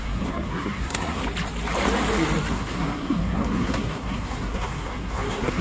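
Water sloshing and lapping in a small ice-hole bathing pool as a bather wades through it, over a steady low rumble, with voices of onlookers in the background.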